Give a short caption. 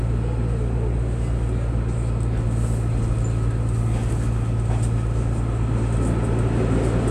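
Class 142 Pacer diesel railbus heard from inside the passenger saloon while running: a steady low engine and running drone.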